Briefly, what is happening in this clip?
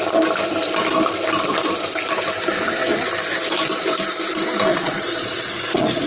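Beef pieces sizzling as they fry in hot oil in a metal pressure cooker. A metal ladle stirs and scrapes them, with sharp knocks against the pot now and then.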